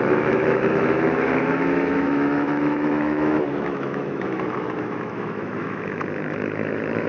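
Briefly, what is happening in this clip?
Onboard sound of a flat-track racing motorcycle's engine at speed.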